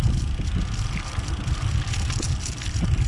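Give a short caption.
Wind buffeting a small camera's microphone: a continuous low rumble that swells and drops in uneven gusts.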